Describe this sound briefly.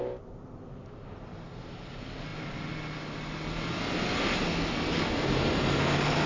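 Turbocharged four-cylinder rally car engines revving hard on a snow track, pitch climbing and dropping through gear changes as a car approaches.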